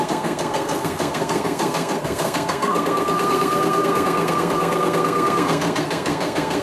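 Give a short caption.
CNY computerized embroidery machine stitching a design, its needle running at a steady fast rate under a constant motor hum.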